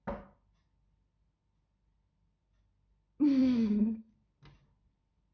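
A person's wordless voice: a short breath just after the start, then a drawn-out breathy vocal sound with falling pitch, like a pondering sigh, about three seconds in.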